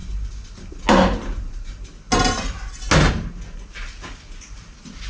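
Two sharp knocks or bangs about two seconds apart, with a smaller knock between them and faint clatter around them, as a chef handles utensils and a squeeze bottle at a steel kitchen counter.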